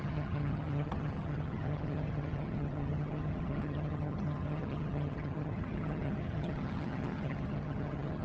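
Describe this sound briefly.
Steady low drone of a passing cargo coaster's diesel engine, heard across the water.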